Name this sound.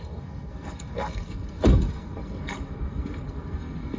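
car door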